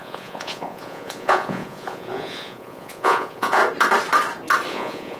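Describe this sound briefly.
Sharp clinks of a serving utensil against a large glass bowl and serving plates as salad is handled.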